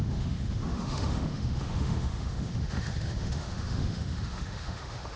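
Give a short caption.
Wind buffeting the camera microphone.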